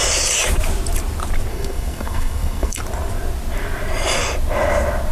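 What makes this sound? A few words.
breathing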